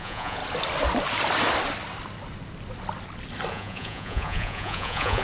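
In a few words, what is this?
waves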